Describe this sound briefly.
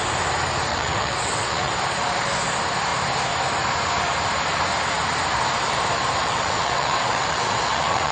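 Steady low rumbling background noise with no single event standing out.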